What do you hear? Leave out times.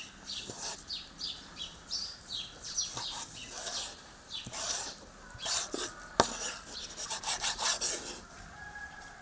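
Kitchen knife sawing through a piece of raw lamb fat on a wooden cutting board: quiet repeated scraping strokes.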